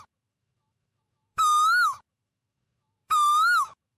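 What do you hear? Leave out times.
Asian koel calling loudly.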